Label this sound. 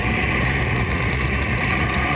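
motorcycle engine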